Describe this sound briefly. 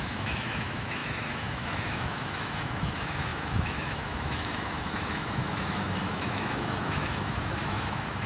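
Aerosol spray can hissing steadily as it is sprayed over a paper picture.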